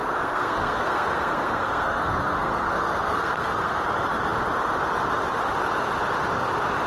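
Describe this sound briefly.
Steady rush of fast white water over rapids, an even hiss with no change in level.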